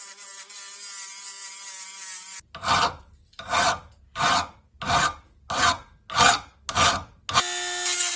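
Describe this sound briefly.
A welded steel nail-puller tube is being abraded. First a small cordless power sander whines steadily against the metal.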